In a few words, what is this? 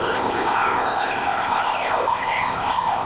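firecracker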